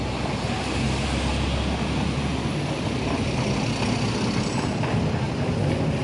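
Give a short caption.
City street ambience: a steady low rumble of traffic, with passers-by.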